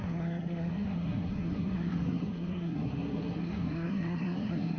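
Diesel truck engine running at a steady speed while driving, heard from inside the cab as a steady low drone with road noise.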